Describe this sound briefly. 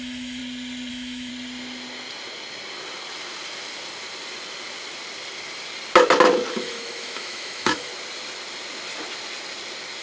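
Camp cooking.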